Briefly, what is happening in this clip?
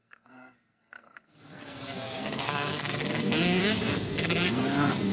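A motocross bike's engine revving hard as the bike rides past close by, its pitch climbing and dropping with the throttle and gear changes.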